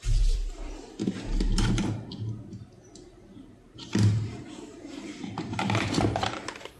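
Irregular clicks, knocks and light rattles of small hard objects being handled on a workbench, with the sharpest knock a little after three and a half seconds in and a quick cluster of clicks near the end.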